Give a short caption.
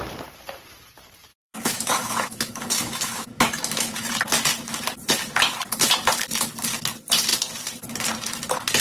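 Hands rubbing powdery chalk.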